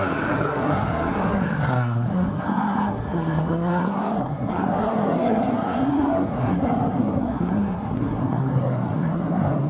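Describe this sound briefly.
Race truck engines revving hard on a dirt autocross course, their pitch rising and falling again and again as they accelerate and lift off.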